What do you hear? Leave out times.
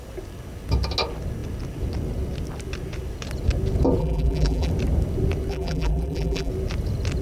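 Elephants wading and drinking in shallow water: irregular splashes, drips and clicks over a low rumble.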